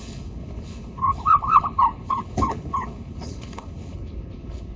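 A bird calling: a quick run of short, bending notes about a second in, then a few spaced notes. A single sharp click comes about two and a half seconds in.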